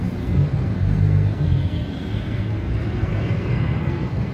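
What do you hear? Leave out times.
Street traffic: vehicle engines running and passing close by.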